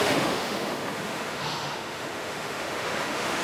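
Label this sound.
ocean waves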